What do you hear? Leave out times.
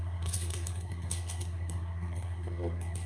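Scissors snipping at a small plastic glitter sachet: a run of light, irregular clicks and crinkles. The scissors are loose at the pivot and described as falling apart. A steady low hum runs underneath.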